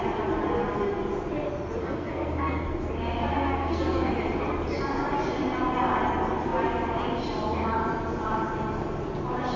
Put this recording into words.
terminal ambience in the evening. last domestic planes departing and arriving. some passengers passing by, announcements and sounds from vending machines, movable walkway and aid car. (roland r-07)